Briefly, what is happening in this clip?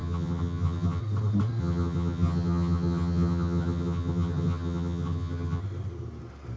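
Ford Festiva engine held at steady raised revs, its exhaust popping and crackling as flames shoot from the tailpipe.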